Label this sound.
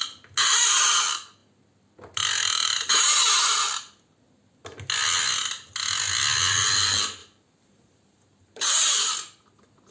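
toy car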